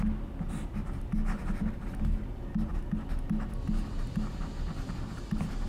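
Stylus writing on a pen tablet: a series of short, faint, irregular strokes and taps as a few words are written by hand.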